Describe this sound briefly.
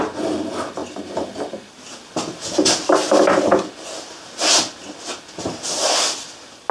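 Wooden workpieces handled and set down with scattered knocks and clacks.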